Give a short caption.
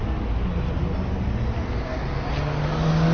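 City traffic at a busy intersection.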